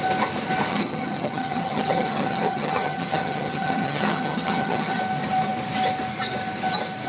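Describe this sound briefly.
Kertajaya passenger train's coaches rolling past close by: a steady rumble of wheels on rail with scattered sharp clacks, and a steady high tone held throughout.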